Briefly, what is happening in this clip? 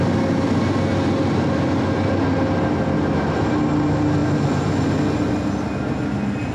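Amtrak diesel locomotive running loud and steady at close range as the train moves along the platform, with rail and wheel noise.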